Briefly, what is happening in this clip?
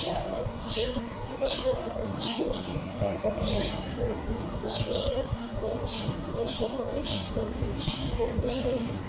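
Rainforest animal calls.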